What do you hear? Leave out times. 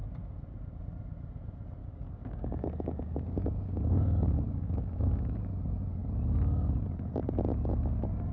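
Harley-Davidson Fat Boy 114's Milwaukee-Eight 114 V-twin with Vance & Hines Eliminator 300 PCX exhaust, heard under way: a steady low rumble at an easy cruise.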